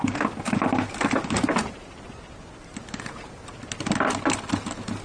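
Quick rattling clicks and knocks from handling the catch and longline in a small fishing boat, in two bursts of about a second and a half, the second near the end with the loudest knock.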